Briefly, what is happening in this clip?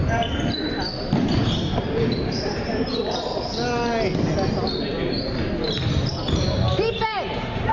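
A basketball dribbling and bouncing on a hardwood gym floor during play, mixed with indistinct voices of players and onlookers.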